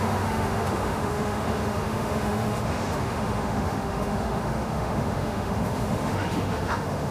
Rue de Cortenbach, Bruxelles, Belgique - Children and bees
Enfants et abeilles.